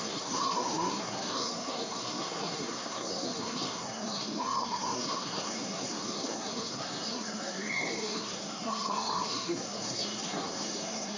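Birds calling over steady outdoor background noise: a short, wavering mid-pitched call repeats about every four seconds, a single rising call comes about seven and a half seconds in, and faint high chirps are scattered throughout.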